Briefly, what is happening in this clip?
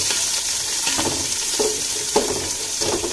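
Sliced onions and dried red Byadagi chillies sizzling in hot oil and ghee in a steel pot, with a wooden spatula scraping and stirring across the metal bottom in repeated short strokes. This is the onion-frying stage of a tempering.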